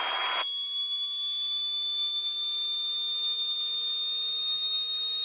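Thin electrical whine in the Piper Warrior's intercom audio, slowly rising in pitch as the engine speed builds on the full-power takeoff roll, typical of alternator whine picked up in a headset feed. A hiss cuts off suddenly just under half a second in.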